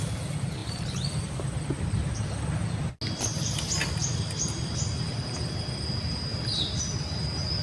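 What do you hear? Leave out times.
Outdoor riverside ambience: small birds chirping now and then over a low steady rumble.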